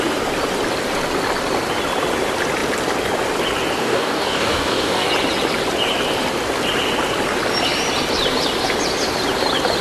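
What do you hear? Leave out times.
Steady rush of flowing water.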